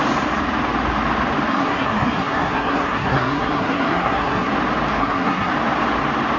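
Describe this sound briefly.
Steady background noise: an even hiss with a faint low hum.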